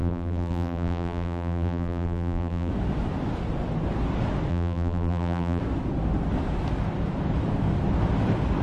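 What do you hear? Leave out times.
Wind buffeting the microphone over water rushing and splashing past the hull of a moving tour boat.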